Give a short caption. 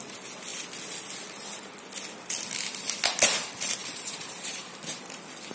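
Crinkling and tearing of metallic foil gift wrap and cellophane as a present is unwrapped by hand, in irregular rustling surges.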